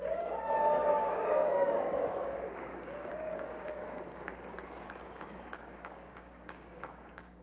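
Audience cheering and applauding, with shouts and whoops. The cheering swells in the first two seconds, then fades to a lower patter of clapping.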